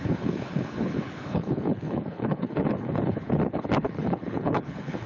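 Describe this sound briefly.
Wind buffeting the microphone in uneven gusts over the wash of breaking ocean surf.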